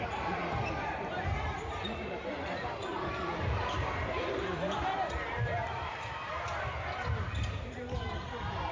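Basketball dribbled on a hardwood gym floor, a low bounce about once or twice a second. Short sneaker squeaks and a steady babble of spectators' voices echo in the hall.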